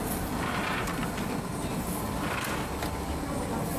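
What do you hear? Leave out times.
Automatic cartoning machine running.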